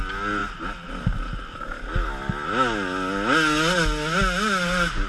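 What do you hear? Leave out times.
Enduro dirt bike engine revving hard and dropping back again and again as the rider accelerates and shuts off through the turns of a dirt trail, heard close from a helmet-mounted camera. Frequent short knocks from bumps in the track.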